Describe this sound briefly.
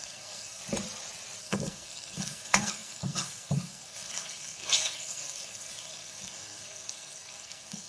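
Onion-tomato masala sizzling in a stainless steel wok while a steel spoon stirs it, with repeated clicks and knocks of the spoon against the pan.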